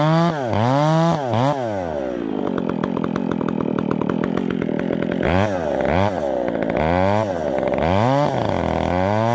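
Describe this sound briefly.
Two-stroke chainsaw with a square-hand-filed chain cutting into a tree trunk, cleaning up the face cut.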